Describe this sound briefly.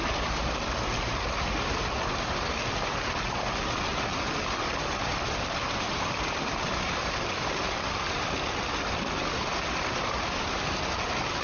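Steady rush of running water in a polar bear's pool, even and unbroken throughout.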